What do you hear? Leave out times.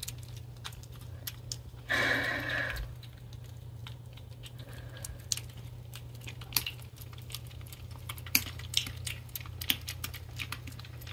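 Kittens eating wet cat food: faint chewing, with many small irregular clicks of mouths and teeth over a low steady hum.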